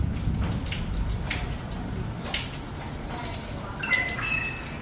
長濱鄉公所, Changbin Township - Rain
Rain, In the Square, Traffic Sound, Birds singing, Raindrops sound
Zoom H2n MS+XY
Taitung County, Changbin Township